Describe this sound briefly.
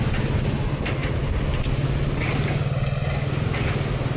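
Footsteps crunching over loose volcanic lahar gravel and stones.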